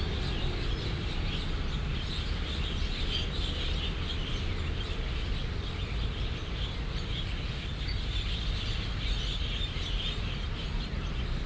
十九甲健康公園, Dali Dist., Taichung City - Walking in the park
Walking in the park, Traffic sound, Bird call, Off hours, Binaural recordings, Sony PCM D100+ Soundman OKM II
Dali District, Taichung City, Taiwan, 1 November 2017, 17:31